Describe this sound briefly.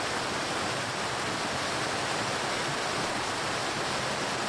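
Waterfall: water cascading down rocks in a steady, even rush.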